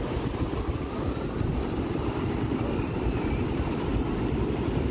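Steady, loud wind buffeting the microphone, mixed with the rush of rough sea surf.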